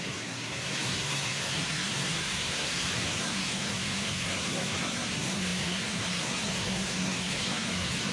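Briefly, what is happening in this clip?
Avro Lancaster's four Rolls-Royce Merlin piston engines running at low power as the bomber taxis, a steady deep drone.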